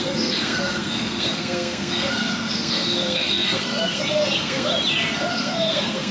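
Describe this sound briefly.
Several birds chirping together, with many quick, overlapping high chirps.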